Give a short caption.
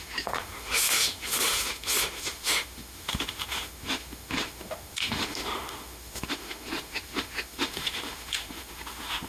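A person chewing food close to the microphone: wet mouth noises and many small crisp crunches.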